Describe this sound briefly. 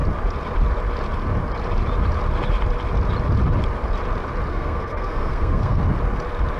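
Wind buffeting the microphone on a moving bicycle: an uneven, gusty low rumble, with a faint steady hum underneath.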